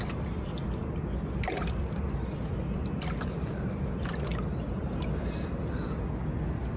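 A hand splashing in a bucket of water while grabbing a freshly netted mullet: a few short splashes and drips, the sharpest about one and a half seconds in.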